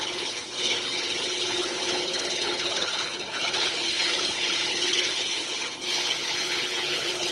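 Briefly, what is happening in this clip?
Wood lathe spinning a wooden baluster blank while a hand-held turning tool cuts into it: a steady rasping, chattering cut over the lathe's hum.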